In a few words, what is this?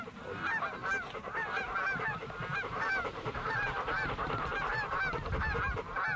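geese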